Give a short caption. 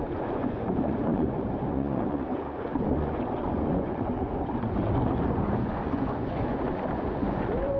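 Wind buffeting the microphone and water rushing and splashing along the hull of a one-person outrigger canoe paddled fast through choppy swell, with spray hitting the bow-mounted camera.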